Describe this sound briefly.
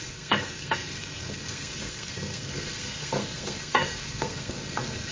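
Chopped onion and garlic sizzling in oil in a frying pan, with a steady hiss, while a wooden spatula stirs them, knocking and scraping against the pan at irregular moments.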